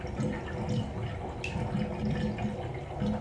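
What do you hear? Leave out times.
Water draining out of a fiberglass bathtub: a steady, uneven low gurgle down the drain, with occasional drips.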